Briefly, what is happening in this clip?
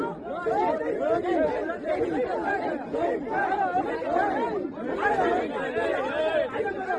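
A dense crowd of people talking and calling out all at once, many voices overlapping without a break.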